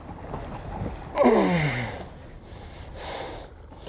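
Wind and water rushing around a small round fishing skiff as a hooked fish tows it, with a short pitched sound sliding down steeply about one and a half seconds in.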